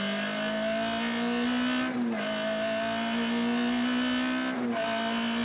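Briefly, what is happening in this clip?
Škoda Felicia Kit Car rally car's engine heard from inside the cabin, driven hard.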